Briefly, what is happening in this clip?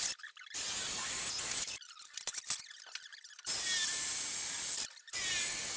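Cordless drill boring holes into a steel frame member, the bit cutting with a hissing, high-pitched whine. It runs in four short spells.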